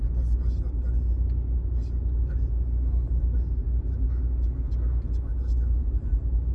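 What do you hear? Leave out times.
Steady low rumble inside a car's cabin, with faint voices from the broadcast playing on the dashboard TV unit.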